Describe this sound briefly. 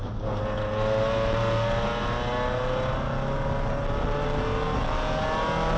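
Race car's engine heard from inside the cabin at full throttle, its pitch climbing through the revs in repeated pulls and dropping back at each shift.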